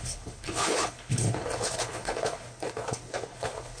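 Fingers picking and scratching at the plastic shrink wrap on a trading-card hobby box, the film rubbing and crinkling, with a louder scrape about a second in and a dull knock of the box just after.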